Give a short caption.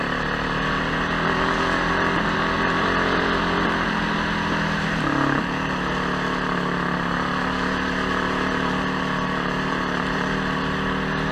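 Vehicle engine running steadily under way on a rough track, its note dropping briefly a few times as the throttle eases or gears change, over steady tyre and wind noise.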